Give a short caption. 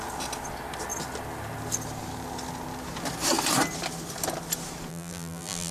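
Handling noises inside a parked light aircraft's cabin, engine off: scattered clicks, knocks and rustling as cockpit fittings such as the sun visor and door are touched, over a steady low hum.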